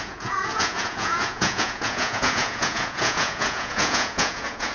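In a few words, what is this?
paper bag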